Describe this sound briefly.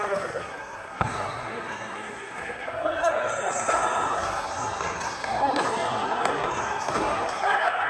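Indoor football game on a sports-hall court: shoes squeaking on the floor, the ball being kicked, and players shouting, all echoing in the large hall.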